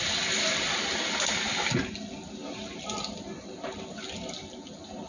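Kitchen faucet running into a bowl of small dried fish being rinsed, then shut off about two seconds in. After that come quieter small splashes as hands squeeze and stir the wet fish in the bowl of water.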